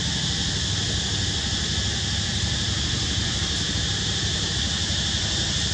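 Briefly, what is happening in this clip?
Steady high chorus of forest insects.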